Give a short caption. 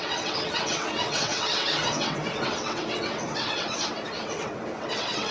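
A colony of zebra finches calling all together, a constant chatter of many short overlapping calls, with wingbeats of birds flying about.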